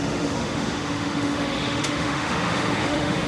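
Steady road traffic noise with a faint low hum.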